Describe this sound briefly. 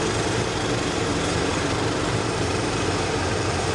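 Several jackhammers hammering at once on an elevated parking structure under repair, a loud, continuous overlapping rattle with no pauses.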